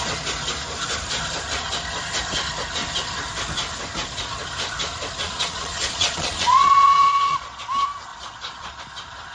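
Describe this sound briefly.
Steam locomotive Flying Scotsman, an LNER A3 Pacific, running past with its train, its wheels clattering over the rail joints and steam hissing. The sound grows louder as it comes close and fades as it draws away.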